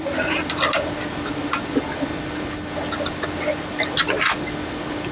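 Scattered light clicks and taps of hard plastic parts being handled and fitted onto the aluminium frame feet of an iKier K1 laser engraver, a few sharper ones about a second in and around four seconds, over a faint steady hum.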